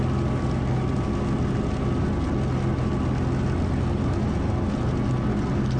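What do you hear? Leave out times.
Kubota M4-071D tractor's diesel engine running steadily while it pulls a Woods BW12 twelve-foot batwing rotary mower along a trail.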